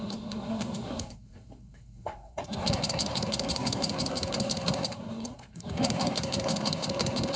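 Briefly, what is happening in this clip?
Singer electric sewing machine stitching through layers of terry cloth and cotton, with a motor hum and rapid, even needle ticks.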